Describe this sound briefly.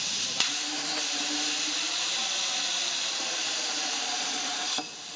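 CNC plasma cutter torch cutting a steel pipe.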